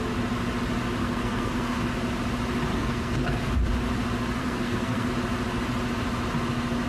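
A steady low hum, with a light click and a soft thump about halfway through.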